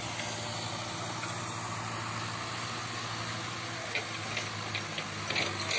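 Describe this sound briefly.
JCB 3DX backhoe loader's diesel engine running steadily as the machine works.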